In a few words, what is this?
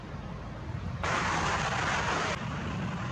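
wind noise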